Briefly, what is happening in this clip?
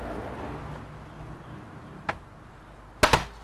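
Plastic bottom cover of an ASUS TUF Gaming A15 laptop being pried off with a pry tool: a series of irregular sharp clicks and snaps as the case clips let go, among handling rattles of the plastic.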